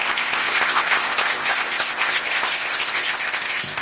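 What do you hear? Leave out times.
Audience applauding, many people clapping at once.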